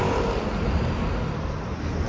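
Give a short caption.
City street traffic.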